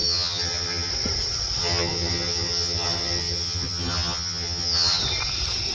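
Crickets trilling in a steady high drone, with a few faint clicks about three and a half seconds in.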